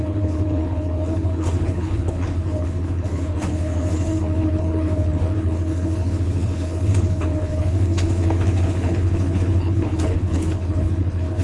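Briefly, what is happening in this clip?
Ponsse forestry harvester running steadily under load: a constant low engine drone with a steady whine over it, as the boom and harvester head work.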